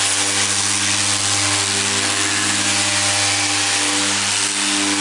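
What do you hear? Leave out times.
Festool random orbital sander running steadily with a soft foam interface pad, wet-sanding the clear coat of black car paint with 3000-grit paper. It makes a constant motor hum with a hiss over it.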